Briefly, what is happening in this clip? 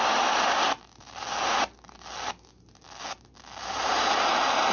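Static hiss from the loudspeaker of an ATS-20 shortwave radio.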